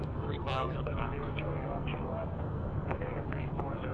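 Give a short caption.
Steady cockpit drone of a Cessna Citation 501 business jet in flight, its engine and slipstream noise heard from the flight deck, with a steady low hum underneath.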